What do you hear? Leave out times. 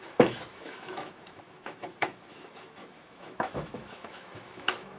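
Hands handling a plywood workpiece: scattered clicks, taps and rubbing.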